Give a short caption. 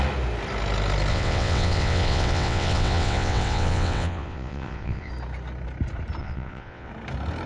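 Old tractor's diesel engine running steadily under load as it pulls a seed drill, loud close by.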